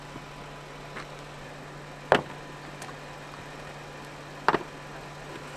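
Jeep Wrangler engine idling steadily, with two sharp knocks of rock on rock, the first about two seconds in and the second about two seconds later, as rocks are stacked behind a rear tire to build it a step over a ledge.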